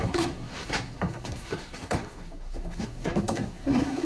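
Irregular knocks, taps and rustles of people moving about a room and handling papers and folders on a wooden desk, with one sharp knock about two seconds in the loudest.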